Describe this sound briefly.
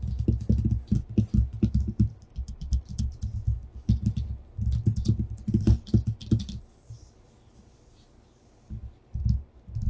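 Fingertips and nails tapping quickly on a sheet of paper over a tabletop, in dense flurries of many light taps.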